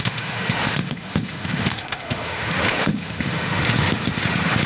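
Black-powder rifle-muskets firing blank charges in a ragged, irregular stream of sharp cracks, some louder and nearer than others.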